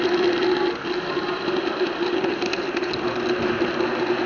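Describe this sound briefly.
N-scale model train running, heard at close range from the camera riding on it: a steady, loud, distorted motor whine over a continuous wheel-and-rail rattle, with a few sharp clicks.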